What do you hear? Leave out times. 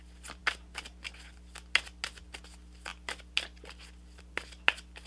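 A deck of tarot cards being shuffled by hand.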